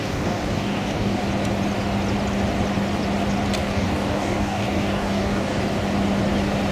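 Large container ship's engines and machinery droning as it passes, a steady hum held at one low pitch over an even rushing noise.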